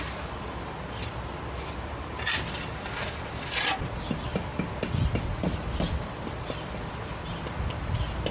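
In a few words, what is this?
trowel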